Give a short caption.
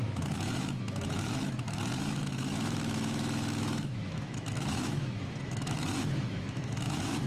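A pulling vehicle's engine at full throttle.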